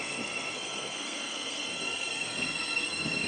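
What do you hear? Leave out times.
Thameslink Class 700 electric multiple unit passing along the platform, wheels running on the rails, with a steady high-pitched whine held throughout; the sound swells and eases several times as the carriages go by.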